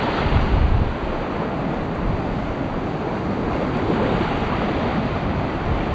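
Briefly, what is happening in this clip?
Ocean surf washing and breaking in the shallows around the waders' legs, with wind buffeting the microphone.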